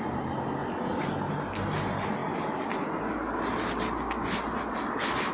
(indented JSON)
{
  "title": "Via Fontesecco, LAquila AQ, Italia - a little walk during 2020 lockdown-04-01-2020",
  "date": "2020-04-01 19:20:00",
  "description": "The bridge where i made this recording is still closed after the earthquake of 2009 in L'Aquila. Many people where doing little walks around there during the lockdown, but that day i was totally alone, so baiscally what you hear are my footsteps, some wind and a couple of cars moving in the streets under the bridge",
  "latitude": "42.35",
  "longitude": "13.39",
  "altitude": "695",
  "timezone": "Europe/Rome"
}